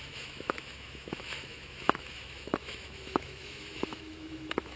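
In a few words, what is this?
bicycle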